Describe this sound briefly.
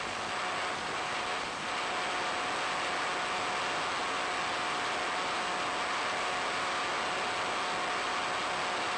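Electric motor and pusher propeller of an Easystar RC plane running steadily in flight, a constant whine over rushing noise.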